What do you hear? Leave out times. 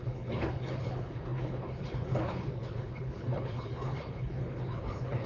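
Express passenger train running at speed, heard from inside the carriage: a steady low rumble and hum.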